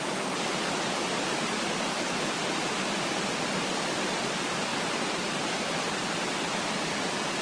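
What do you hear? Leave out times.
River in flood: fast brown floodwater rushing and churning through rapids, a steady, unbroken rush of water.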